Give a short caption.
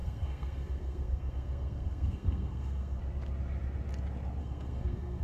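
Steady low hum of an idling vehicle engine.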